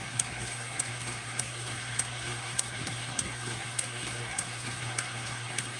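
South Bend 9A lathe running while an end mill in its spindle cuts a brass fitting held in the milling attachment. A steady motor hum with a light tick repeating a little under twice a second.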